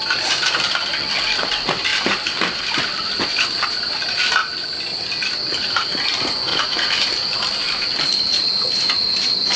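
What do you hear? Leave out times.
Steady high-pitched drone of an insect chorus, with scattered clicks and knocks over it.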